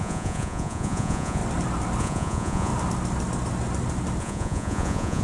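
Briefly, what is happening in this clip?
Fire trucks' engines running steadily at the fireground, a constant low hum with a hiss over it.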